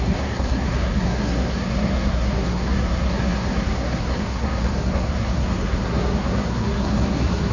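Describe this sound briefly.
Ponsse Buffalo forwarder's diesel engine running steadily at a constant speed, a low even drone with no changes in pitch.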